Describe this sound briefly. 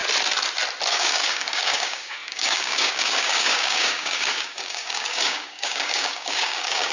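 A small paper gift bag crinkling and rustling in a toddler's hands as he handles it and pulls at its top to open it, in uneven spurts.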